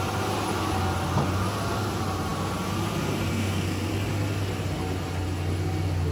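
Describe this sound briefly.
Heavily loaded Tata diesel tipper trucks running steadily under load, a continuous low engine drone as they pull round a hairpin bend.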